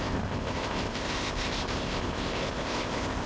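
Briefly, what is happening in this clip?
Freight cars of a CSX manifest train rolling past close by at speed: a loud, steady noise of steel wheels running on the rails.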